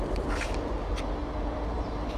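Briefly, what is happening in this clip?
Drive-on scissor car lift being lowered in a service workshop: several loud bursts and short high hisses of air over a steady hum, with a cluster of clanks and clatter later on.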